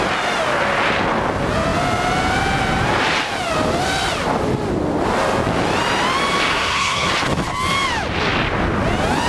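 ImpulseRC Reverb FPV racing quadcopter's brushless motors and propellers whining, the pitch rising and falling again and again with the throttle, over wind noise on the onboard camera's microphone.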